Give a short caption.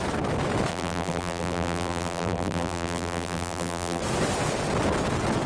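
Steady rush of wind buffeting the microphone with the running noise of a moving passenger train, heard from its open window.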